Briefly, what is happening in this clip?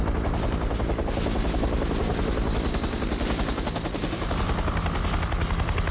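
Large Sikorsky Super Stallion-type helicopter running close by: rapid, even rotor-blade thumping over a steady turbine drone.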